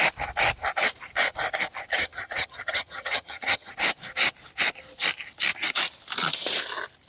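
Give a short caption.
Banana leaves and stalks rustling and tearing as a fallen banana plant is pulled apart and cut back. A loud rustle comes first.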